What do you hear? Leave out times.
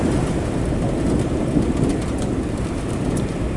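Thunderstorm: steady rain with long, low rolls of thunder.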